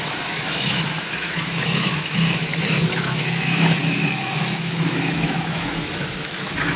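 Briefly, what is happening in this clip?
Workshop din of many industrial sewing machines running, with a steady motor hum under a busy mechanical clatter.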